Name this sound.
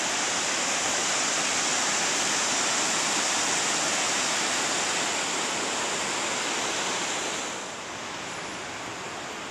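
river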